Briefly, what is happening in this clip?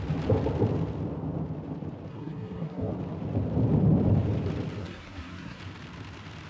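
Thunder rumbling over steady rain.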